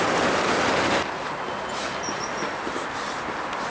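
Loud steady rushing outdoor noise that cuts off abruptly just over a second in, giving way to much quieter open-air ambience with faint soft steps and one brief high chirp.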